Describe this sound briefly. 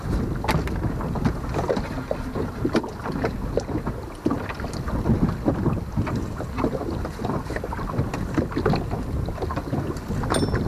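Choppy sea water slapping and lapping just below, with gusty wind buffeting the microphone in a steady low rumble and frequent short splashes and knocks.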